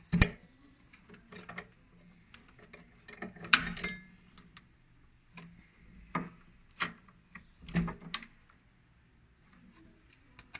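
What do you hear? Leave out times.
Irregular clicks, taps and light rattles of small parts handled by hand at the back of a lamp housing: a halogen bulb's wire spring clip, plastic connectors and metal spade terminals.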